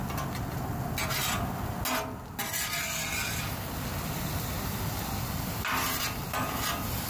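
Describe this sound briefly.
Food sizzling steadily on a steel Blackstone flat-top griddle while a metal spatula scrapes and turns it, giving many short, irregular scraping strokes against the hot plate.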